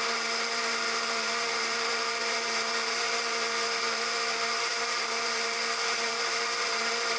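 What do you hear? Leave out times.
Philips countertop blender motor running steadily, blending milk, Oreo biscuits and ice cream into a milkshake, with a steady whine.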